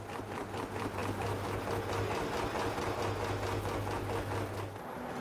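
Automatic needle-making press die-pressing and eye-punching steel needle blanks: a fast, even mechanical clatter of many strokes a second over a steady hum, the hum dropping away near the end.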